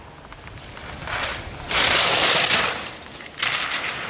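Skis carving and scraping across hard snow as a giant slalom racer passes close by: a hiss that builds, peaks about two seconds in and fades, with a second short scrape near the end.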